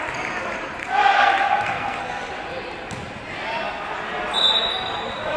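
A basketball bouncing on the court during a children's game, amid children's and adults' voices calling out, the loudest about half a second in. A brief high-pitched squeak sounds near the end.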